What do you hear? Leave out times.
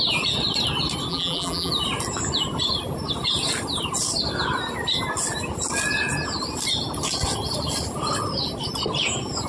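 Small birds chirping and calling, many short scattered chirps over a steady low background hiss.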